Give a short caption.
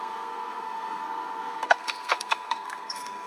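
Otter pup squeaking.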